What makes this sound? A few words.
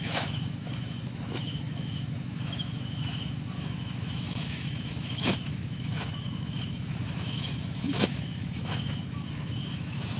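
sickle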